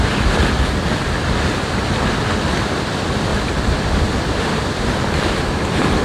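Steady rushing wind noise, with gusts buffeting the microphone in low rumbles near the end.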